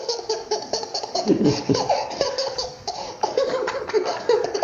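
A baby laughing hard, a long string of quick laughs, several a second, with squealing rises and falls in pitch.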